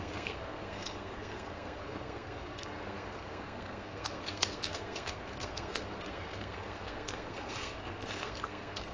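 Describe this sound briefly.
Eating rice and mutton curry by hand: faint wet clicks and squishes of chewing and of fingers mixing rice on a plate, scattered irregularly, over a faint steady hum.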